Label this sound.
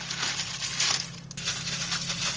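plastic gloves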